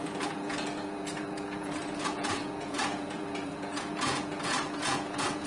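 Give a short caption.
Industrial leather sewing machine running while stitching a leather strap.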